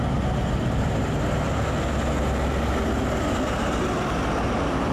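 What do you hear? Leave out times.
A CrossCountry HST, Class 43 power car 43357 with its MTU diesel engine, runs into a station with a steady engine drone as it slows.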